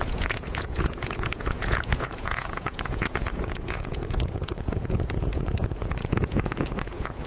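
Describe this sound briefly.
A continuous rushing noise with a deep rumble and dense crackling throughout, a nature-like sound bed of the kind laid under subliminal affirmations.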